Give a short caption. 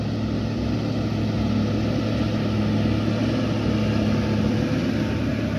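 Case MX120 tractor's 5.9-litre Cummins six-cylinder diesel pulling a four-furrow Kverneland plough under load.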